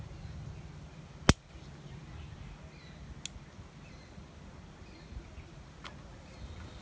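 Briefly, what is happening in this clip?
Sharp metallic clicks of a Leatherman Wave Plus multitool being folded shut, its handles and tools snapping closed: about six clicks.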